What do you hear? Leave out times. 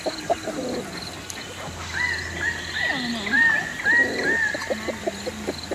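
Free-ranging chickens clucking softly around a feeding bowl.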